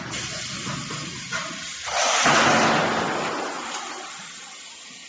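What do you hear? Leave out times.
Metal roofing sheets sliding off an automatic stacker's arms and dropping onto the sheet pile with a loud metallic rush and rumble.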